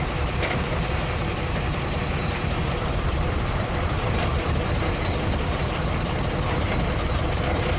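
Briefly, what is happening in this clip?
Engine of an M35 2½-ton military cargo truck running steadily, heard from inside the cab.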